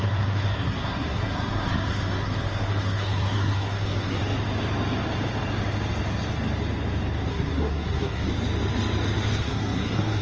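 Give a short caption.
WDP4D diesel-electric locomotive's turbocharged two-stroke EMD engine working hard as it accelerates a passenger train past, a deep engine drone with whines rising in pitch. After the locomotive passes, the engine sound eases and the coaches roll by on the rails.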